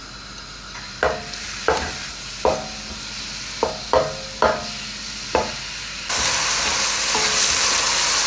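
A wooden spoon knocks about seven times against an aluminium pot while chopped onion is stirred in hot oil, each knock ringing briefly. About six seconds in, a loud, even sizzle of the onion frying starts abruptly.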